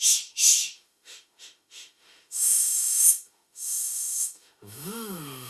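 A man's vocal warm-up sounds: three quick hissing bursts, a few faint clicks, two longer hisses, then near the end a voiced glide that rises and falls in pitch like a siren.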